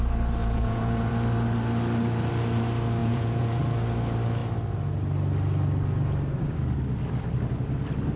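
Small dinghy outboard motor running steadily under way. Its note shifts about halfway through.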